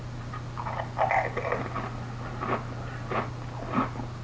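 A person biting into a Lay's STAX Flamin' Hot stacked potato crisp and chewing it: a cluster of crunches about a second in, then softer crunches at a steady chewing pace.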